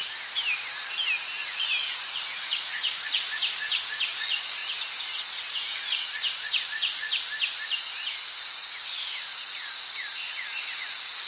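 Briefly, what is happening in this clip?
Outdoor ambience: a steady high-pitched insect drone with birds chirping in quick repeated trills over it.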